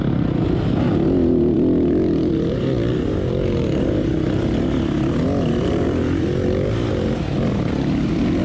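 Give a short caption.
KTM dirt bike engine, heard loud and close from on the bike itself, revving up and down without a break as the throttle opens and closes.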